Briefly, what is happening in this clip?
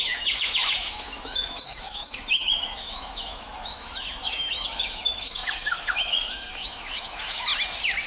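A chorus of songbirds, with many short chirps and sweeping notes overlapping.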